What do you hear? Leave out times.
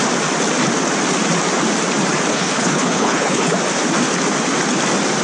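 Water rushing steadily over and below a concrete spillway, with shallow fast flow churning across the apron.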